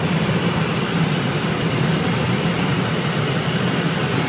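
Steady engine and road noise of a car driving, heard from inside the cabin, with a constant low hum under an even hiss.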